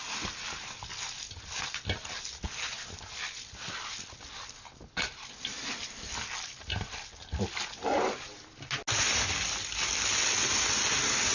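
Bare hands kneading and mixing minced meat in a steel bowl: soft wet squishing with scattered light clicks. About nine seconds in it gives way suddenly to a much louder, steady rustling hiss of a plastic bag being worked over cubed meat.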